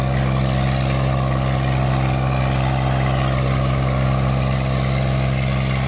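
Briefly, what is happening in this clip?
Sonalika 50 tractor's diesel engine running hard at a steady, unchanging speed while pulling a harrow weighted with sacks; the heavy black exhaust smoke shows it labouring under full load.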